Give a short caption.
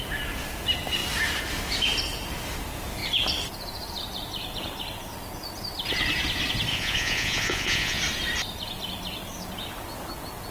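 Forest birds singing in short chattering and trilling phrases, with quiet gaps between them, over a faint steady hiss.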